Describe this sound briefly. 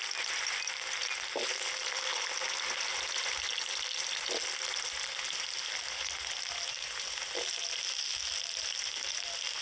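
Cubed taro and potato frying in hot mustard oil in a karahi: a loud sizzle that starts suddenly as the pieces go into the oil and keeps on steadily.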